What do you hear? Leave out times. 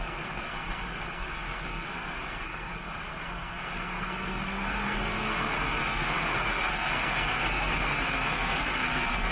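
Motorcycle engine on the move.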